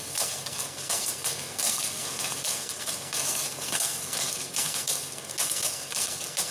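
Sun-dried bay laurel branches being beaten to knock the leaves off: irregular sharp, crisp cracks and rattles of dry twigs and leaves, a few strikes a second from several workers at once.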